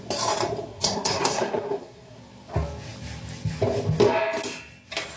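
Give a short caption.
Stainless steel pan clattering against a gas stove's burner grate, with metal tongs clinking: several sharp clanks as the pan is handled and lifted off.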